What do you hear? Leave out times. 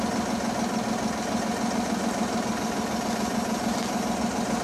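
An engine idling steadily: an even, unbroken low hum that does not rise or fall.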